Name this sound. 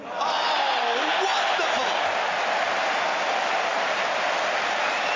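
tennis crowd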